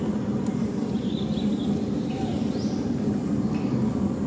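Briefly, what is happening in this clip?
Steady low insect buzz, with a few short high chirps scattered through.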